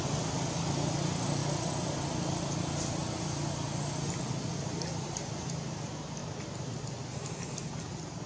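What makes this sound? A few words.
vehicle engine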